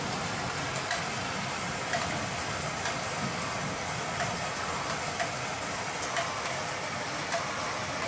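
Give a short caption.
Heavy rain falling, with many small drop ticks, over floodwater rushing along a street.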